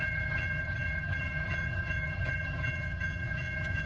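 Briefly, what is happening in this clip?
Approaching BNSF ET44C4 diesel locomotive sounding its multi-chime horn for a grade crossing.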